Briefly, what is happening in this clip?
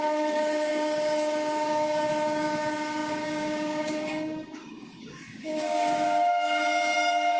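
Locomotive air horn sounding two long multi-note blasts.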